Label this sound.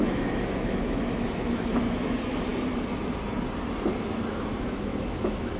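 fireworks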